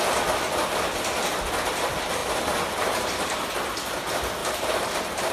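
Hail and rain falling steadily on a wooden deck and yard, an even rushing patter, with a short thump near the end.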